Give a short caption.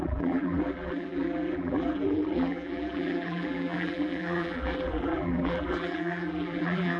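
Honda CRF250 four-stroke motocross bike engine revving hard and falling back again and again as the rider opens and shuts the throttle through the gears, heard close up from the rider's helmet.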